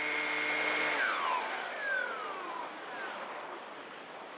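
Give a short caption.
Electric pusher motor of a Multiplex EasyStar RC plane whining steadily.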